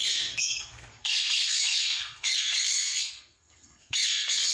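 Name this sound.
parakeet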